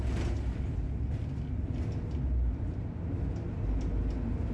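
Steady low rumble of a moving bus's engine and tyres, heard from inside the cabin at the front.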